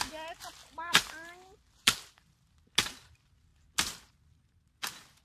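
A hand blade chopping into a woody branch: six sharp strikes about a second apart, the first two the loudest, then two fainter hits near the end.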